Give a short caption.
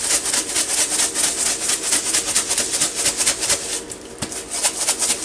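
Dry seasoning granules rattling inside a spice shaker jar as it is shaken.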